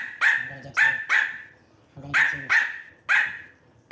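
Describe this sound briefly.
Small white dog barking: a run of short, sharp barks, often two in quick succession. These are demand barks aimed at the person holding out a cookie.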